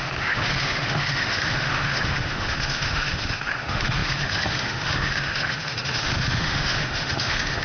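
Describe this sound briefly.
Mountain bike riding fast down a rough dirt trail: continuous tyre noise on dirt with frequent rattles and knocks from the bike over bumps.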